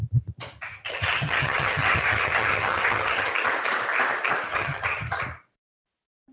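Audience clapping, building up about half a second in and stopping abruptly about a second before the end.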